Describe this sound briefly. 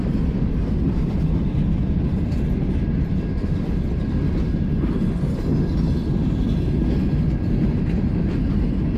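Freight cars rolling past on steel wheels: a steady, loud rumble of wheels on rail, with a faint steady high tone throughout.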